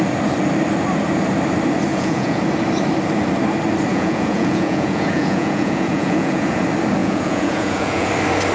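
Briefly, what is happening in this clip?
Jet airliner cabin noise in flight: a deep, steady rumble of engines and rushing air with a hiss above it, unchanging throughout.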